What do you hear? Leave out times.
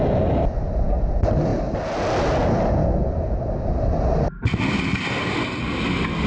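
Kalibr cruise missile launching from a warship's deck launcher: a loud rocket-booster roar with sharp cracks.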